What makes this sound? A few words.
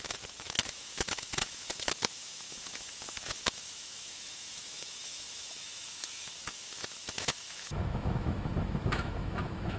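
plastic parts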